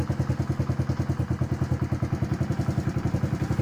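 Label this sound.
motorcycle engine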